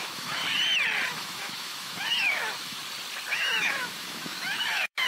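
White stork chicks giving begging calls for food: a series of about five short cries, each rising and then falling in pitch, roughly one every second and a half.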